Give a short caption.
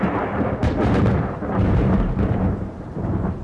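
Thunderstorm: steady rain with thunder rumbling.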